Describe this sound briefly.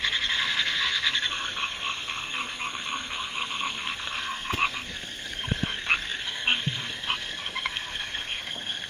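A chorus of frogs calling in fast pulsed trills.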